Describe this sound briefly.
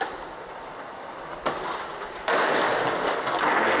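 Skateboard on concrete: wheels rolling with two sharp board clacks.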